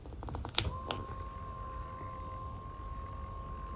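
Electric massage cushion switched on: a few light clicks from its button, then about a second in its motor starts and runs with a steady, faint whine.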